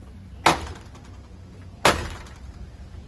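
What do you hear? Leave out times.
Blades of a spinning Harbor Breeze ceiling fan whacking objects thrown up into them.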